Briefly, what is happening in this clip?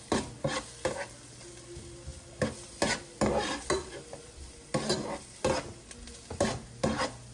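A metal spoon scraping and clinking against a metal pot while stirring chopped garlic and ginger frying in oil, over a steady sizzle.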